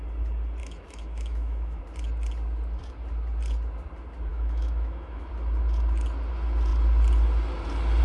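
A passenger railcar approaching along the line, its running noise growing steadily louder over the last few seconds, over a constant low rumble. Scattered faint crackling clicks are heard in the first half.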